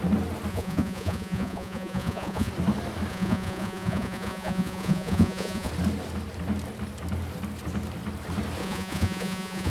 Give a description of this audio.
A drum concert going on near the shore of Enoshima island